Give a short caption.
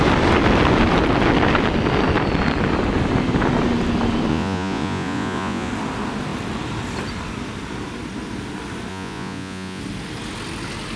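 Motorcycle riding with wind rushing on the microphone.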